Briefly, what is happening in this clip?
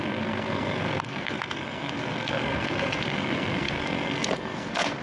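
A handful of short, sharp clicks and knocks, irregularly spaced, over a steady background of noise and faint hum.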